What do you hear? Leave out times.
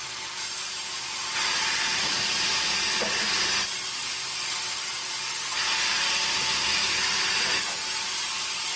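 Sawmill band saw running and cutting through a large beam of very hard berangan wood.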